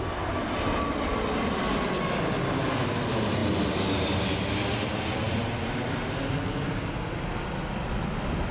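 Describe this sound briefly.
Airbus A380's four jet engines at take-off power as the airliner climbs out directly overhead.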